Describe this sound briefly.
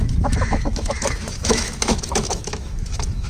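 Caged chickens clucking in short repeated calls, over many quick clicks and taps and a steady low rumble.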